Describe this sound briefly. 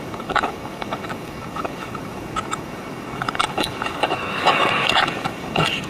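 Close handling noises of fishing tackle and line while a lure is changed.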